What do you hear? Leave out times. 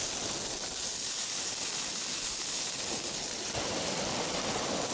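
Thick beef steak searing in a hot cast-iron skillet, a steady fat-spitting sizzle that grows louder and softer in sudden steps.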